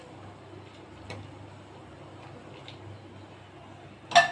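Low steady background hum with a couple of faint ticks, then near the end a loud, short ringing clink of metal cookware being knocked.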